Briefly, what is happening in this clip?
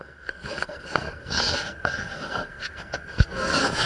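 Handling noise from an action camera being turned and repositioned inside a moving car: irregular clicks, knocks and rubbing, growing louder, over a faint cabin hum.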